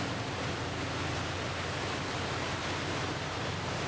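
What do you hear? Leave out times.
Choppy waves washing and splashing at the shoreline, mixed with wind rushing over the microphone: a steady, even roar with no breaks.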